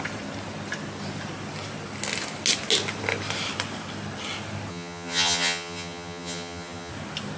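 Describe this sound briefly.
Clear plastic domed lid being pried off a sundae cup.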